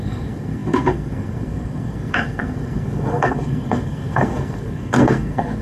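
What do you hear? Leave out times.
Metal ladle clinking and knocking against a nonstick kadai as curry leaves are stirred into the rasam, about seven irregular knocks.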